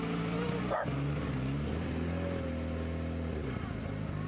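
Vintage car engine running at low revs, its note shifting a couple of times, with a short sharp break about a second in.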